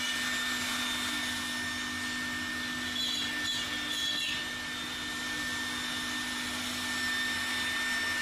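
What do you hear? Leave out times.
CNC wood router running: a steady machine whine.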